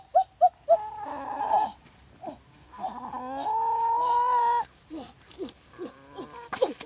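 Chickens calling: a quick run of short clucks, then a longer call, then a long drawn-out call lasting nearly two seconds from about three seconds in, followed by more short clucks near the end.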